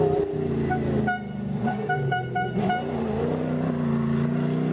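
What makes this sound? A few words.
rally car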